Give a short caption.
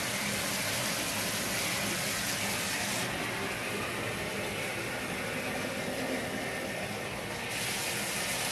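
Bathtub tap running into a shallow tub of water while a dog is rinsed, with water poured over it from a plastic pitcher; the hissing splash fades and comes back several times.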